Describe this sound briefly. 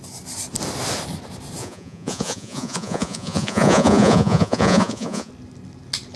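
Paper and cardboard being torn and crumpled as a shipping label is taken off a cardboard box.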